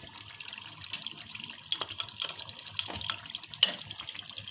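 Mutton karahi sizzling in a metal pot on high flame with yogurt just added, a steady crackling hiss. From about two seconds in, a spoon knocks and scrapes against the pot several times as the mixing starts.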